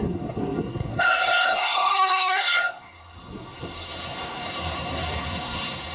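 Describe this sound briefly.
SNCF X 72500 (X TER) diesel railcar sounding its two-tone horn as it approaches.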